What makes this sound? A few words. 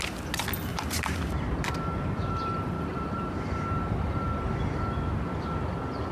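footsteps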